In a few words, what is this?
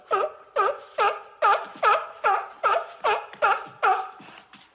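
seal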